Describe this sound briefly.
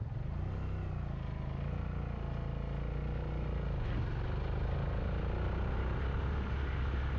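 Motorcycle-with-sidecar engine running under way, hauling a load of sacks; the engine note rises and falls.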